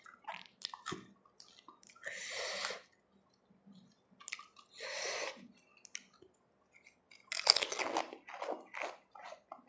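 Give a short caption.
Close-miked eating of pani puri: crisp fried puri shells crunching as they are bitten, and wet chewing of the filled, water-soaked shells. Many quick irregular crackles, with a few longer, louder bursts of crunching scattered through.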